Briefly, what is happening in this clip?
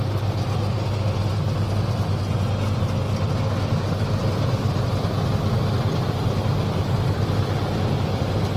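Tracked rice combine harvester running steadily while cutting rice: a constant, loud engine drone with the clatter of the cutting and threshing machinery.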